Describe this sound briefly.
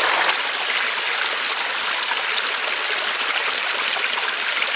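Small woodland brook splashing over a little cascade: a steady rush of water.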